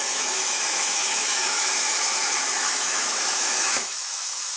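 Plasma cutter torch cutting through steel plate: a loud, steady hiss from the plasma arc, which drops off sharply about four seconds in, leaving a quieter hiss.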